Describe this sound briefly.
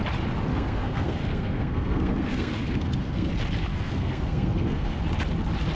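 Fishing boat under way at sea, its engine running steadily under heavy wind buffeting on the microphone, with irregular gusts and slaps throughout.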